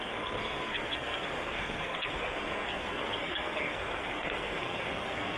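Outdoor waterhole ambience: a steady hiss with a few short, high chirps scattered through it, about one, two, three and four seconds in.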